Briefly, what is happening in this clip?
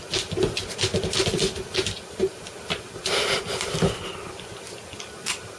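A kitten's claws clicking and skittering on a vinyl floor as it scrambles and spins in circles, in rapid irregular runs of clicks with a few louder scuffles.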